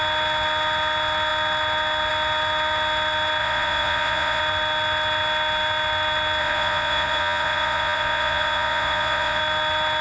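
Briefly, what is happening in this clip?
HawkSky 4-channel RC plane's electric motor and propeller running at a steady throttle in flight, heard from a camera on board: an unchanging multi-tone whine over a low rush of wind.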